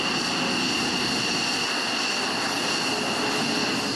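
F-15 Eagle's twin turbofan engines at taxi power: a steady high-pitched whine over an even rushing noise.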